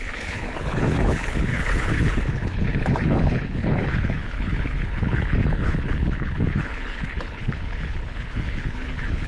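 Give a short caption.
Wind noise on the microphone over the rumble and rattle of a Specialized Epic 8 Evo full-suspension mountain bike rolling along a dirt trail, swelling louder a few times.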